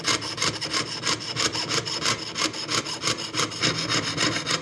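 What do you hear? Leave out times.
Jeweler's saw cutting through engraved sheet metal with quick, even back-and-forth strokes, the thin blade rasping and the sheet ringing. The cutting stops briefly a few times.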